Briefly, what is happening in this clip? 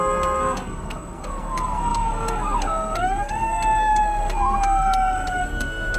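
Fire truck arriving: a brief air-horn blast.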